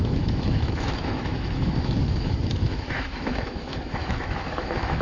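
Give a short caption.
Mountain bike riding down a gravel track: steady rumble of tyres on gravel and wind on the microphone, with scattered clicks and rattles from the bike over bumps.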